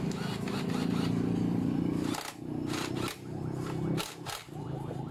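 A motor vehicle engine running steadily nearby, dropping out briefly a few times. A few sharp metallic clicks, like tools being handled, come in the middle.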